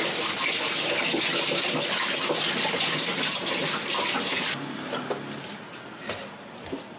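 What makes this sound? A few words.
pouring water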